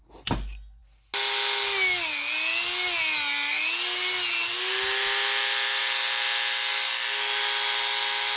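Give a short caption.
A few clicks and knocks of tools being handled.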